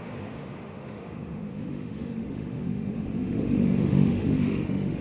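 A motor vehicle passing by: a low engine rumble that builds, is loudest about four seconds in, then fades.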